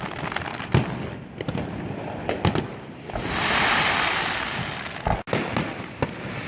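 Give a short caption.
Aerial fireworks shells bursting overhead: about half a dozen sharp bangs at uneven intervals.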